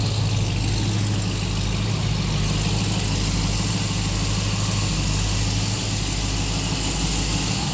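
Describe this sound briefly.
Ram 1500 TRX's supercharged 6.2-litre V8 idling steadily, heard at the twin exhaust tips.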